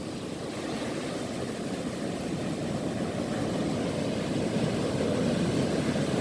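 Surf breaking and washing up a sandy beach, a steady low rumble that grows slightly louder, with wind on the microphone.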